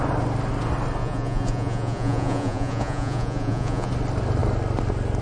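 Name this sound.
motorcycle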